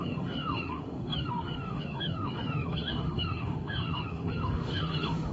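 Birds calling over and over, several short falling calls a second, over a low steady background rumble.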